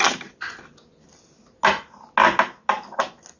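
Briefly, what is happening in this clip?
Plastic candy wrappers and snack packaging being handled, with scattered short crinkles and clicks.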